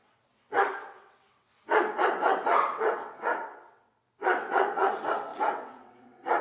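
A dog barking: a single bark, then two runs of rapid barks, then two single barks near the end.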